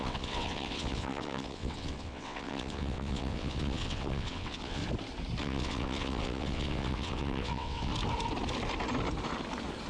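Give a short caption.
Wind buffeting an action camera's microphone while riding a mountain bike down a dirt singletrack, over the steady rumble of tyres rolling on the trail.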